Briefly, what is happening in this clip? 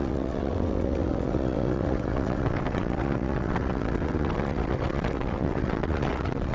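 TVS Apache RR310's single-cylinder engine running through an aftermarket Akrapovic-style slip-on exhaust with a dB killer fitted, accelerating at highway speed.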